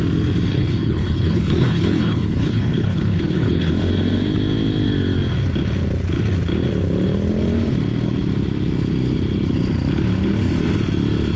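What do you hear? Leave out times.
Pit bike engine heard close up from onboard.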